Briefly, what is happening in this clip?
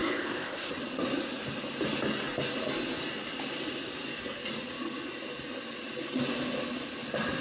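Bathroom sink tap running steadily, with scattered light knocks and clatters at the sink.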